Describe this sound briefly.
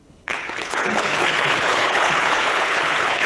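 A mixed choir's final held chord dies away, and after a short silence an audience suddenly starts applauding.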